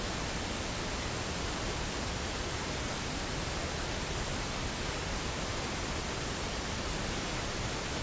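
Steady, even hiss of the recording's background noise, with nothing else standing out.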